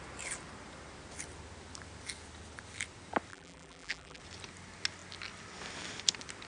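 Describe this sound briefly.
Russian tortoise biting and chewing bean sprouts.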